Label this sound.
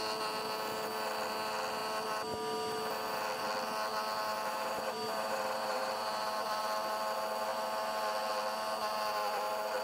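wood lathe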